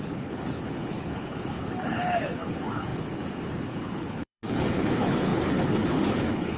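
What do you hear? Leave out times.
Water spilling over a concrete dam spillway, a loud steady rush of falling water.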